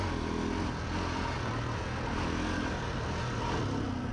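ATV engine running steadily as the quad is ridden along, a constant low drone with rushing noise over it.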